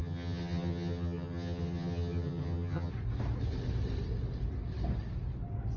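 Steady low rumble of a boat's engine running, with an even wash of noise over it.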